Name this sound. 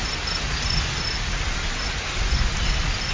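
cricket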